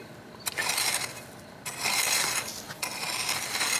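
A small garden hoe's blade scraping and dragging through dry, gritty soil as a furrow is dug, in about three strokes of roughly a second each with short pauses between.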